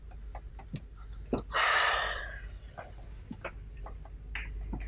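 A person sighs once, a breathy exhale about two seconds in that fades away, amid faint scattered clicks.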